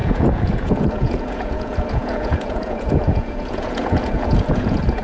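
Wind buffeting the microphone of an e-bike rider on the move, a steady low rumble with scattered knocks and rattles from the bike.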